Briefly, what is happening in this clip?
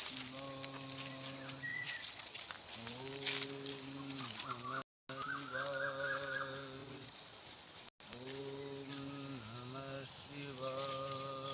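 Insects buzzing steadily at a high pitch.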